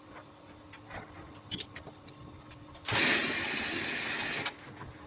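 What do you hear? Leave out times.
Metal lathe cutting an aluminium pulley blank. Between cuts the lathe runs with a faint steady hum and light clicks.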